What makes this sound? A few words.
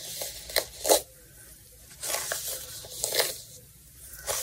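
hairbrush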